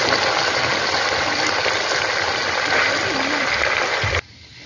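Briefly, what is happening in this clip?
Pieces of hilsa fish, rubbed with salt and turmeric, sizzling and crackling in hot oil in a karahi as they are dropped in and stirred with a spatula.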